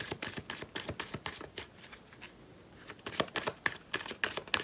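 A deck of cards being shuffled by hand: a rapid run of light clicks and slaps of card edges, easing off about two seconds in, then picking up again for the last couple of seconds.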